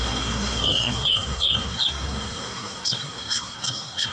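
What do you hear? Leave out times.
White-rumped shama calling.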